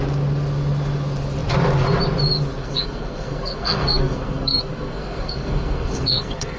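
Tugmaster terminal tractor's diesel engine running steadily while driving over a snowy quay, heard from inside the cab. Two knocks come about one and a half and three and a half seconds in, and short high squeaks sound several times.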